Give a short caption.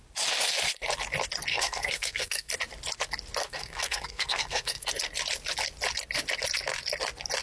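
Close-miked mouth sounds of eating raw fish slices and spicy fish stew: dense wet clicks, crunches and chewing, with sips of broth from a spoon. Three brief silences break it.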